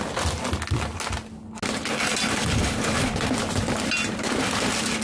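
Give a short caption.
A few light clicks of a metal spoon against a glass jar and bowl.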